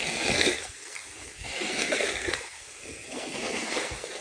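Water sloshing and lapping around a dog swimming close to shore, in soft swells about every second and a half.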